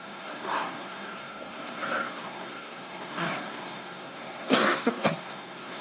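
Concept2 rowing machine's flywheel fan whirring steadily under hard rowing, swelling with each drive about every second and a half. About four and a half seconds in, a short loud burst of harsh breathing or coughing from the rower.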